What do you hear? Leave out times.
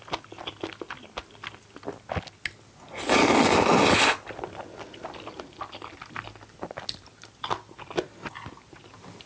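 Close-miked eating of black-bean-sauce ramen noodles: two loud slurps of noodles.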